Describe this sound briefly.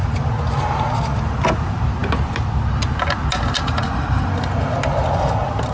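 Scattered small metallic clicks and clinks of the ignition coil pack's bolts being set by hand.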